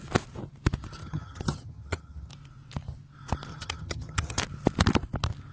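Raindrops from a storm tapping on the window and sill, irregular sharp ticks several a second and thickest about four and a half seconds in, over a steady low hum.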